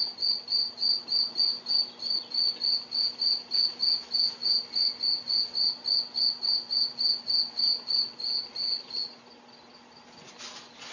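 A cricket chirping steadily, about three short high chirps a second, falling silent about nine seconds in; a few faint rustles follow.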